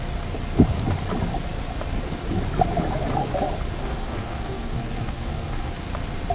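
Air bubbles escaping from a submerged person's gagged mouth, heard underwater: scattered bubbling gurgles over a steady low rumble, with a burst about half a second in and more around two and a half to three and a half seconds in.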